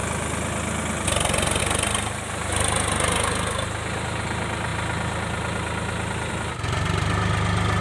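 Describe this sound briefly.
Sonalika DI-50 DX tractor's diesel engine running steadily under load as it pulls a tined cultivator on steel cage wheels through a flooded paddy.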